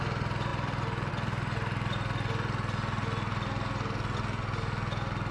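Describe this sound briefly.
A small engine running steadily at a constant speed, slowly growing fainter.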